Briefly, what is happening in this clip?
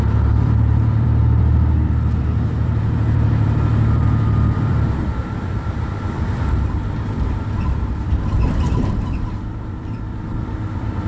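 Mercedes-Benz Citaro C2 bus's OM 936 six-cylinder diesel idling at standstill.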